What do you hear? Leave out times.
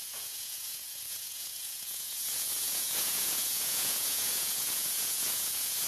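Chopped onions and green chillies frying in hot oil in a kadai, with a spoonful of ginger-garlic paste just added.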